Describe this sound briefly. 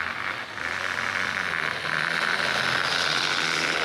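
Bachmann HO scale model diesel freight train running on its track: the hum of the locomotive's small electric motor and the clicking rattle of wheels over the rails.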